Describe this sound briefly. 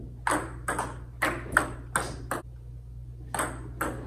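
Table tennis rally.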